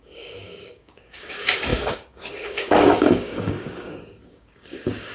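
A cardboard phone box and a crumpled wad of paper being handled: irregular rustling and scraping in three short bursts, about one and a half seconds in, around three seconds, and near five seconds.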